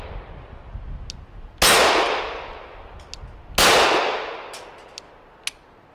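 Two 9mm pistol shots from a nickel-boron-coated Glock 19, about two seconds apart, each ringing out in a long echo. A few light clicks follow near the end.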